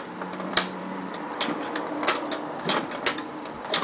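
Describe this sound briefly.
Homemade Lego pinball machine in play.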